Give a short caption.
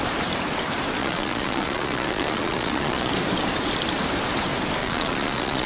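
Steady rain falling.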